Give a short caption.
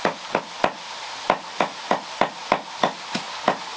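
Knife chopping leafy greens on a wooden chopping block.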